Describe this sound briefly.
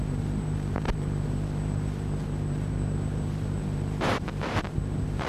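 Steady low electrical hum with a constant thin high whine, broken by scattered clicks.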